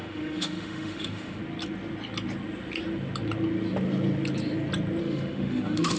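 Close-up chewing and eating sounds of people eating green mussels with their hands, with scattered sharp clicks over a steady low hum.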